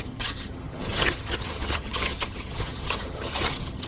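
Cling film crinkling and rustling as it is folded around a disc of shortcrust pastry dough, in many irregular crackles.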